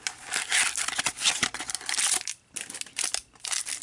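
Plastic shrink-wrap crinkling and tearing as a small cardboard trading-card box is opened by hand, then a foil card pack crinkling. The crackling comes in runs with short breaks.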